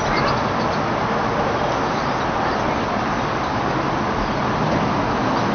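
Steady outdoor background hiss, with one sharp click just after the start and a few faint, brief high chirps.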